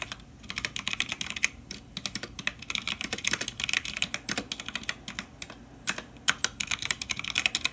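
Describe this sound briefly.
Typing on a TeamWolf Zhuque TKL mechanical keyboard fitted with Kailh Speed Copper tactile switches. The keycaps are doubleshot ABS on the left half and laser-etched POM on the right. The typing is steady and irregular, under 50 words a minute, with a few brief pauses.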